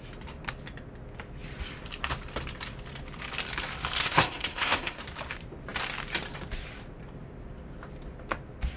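A foil trading-card pack crinkling as it is torn open and peeled apart, in two spells of a few seconds, with light clicks of cards being flipped and slid against one another before and after.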